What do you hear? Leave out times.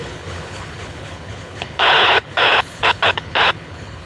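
Loaded coal hopper cars of a freight train rolling past and moving away, their steel wheels rumbling and clattering over the rails.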